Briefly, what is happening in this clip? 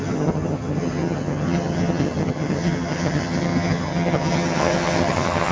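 Small model turbojet engine of a radio-control jet running on the ground, with a loud rushing exhaust and a thin, very high whine that rises and falls again and again as the throttle is worked while it taxis.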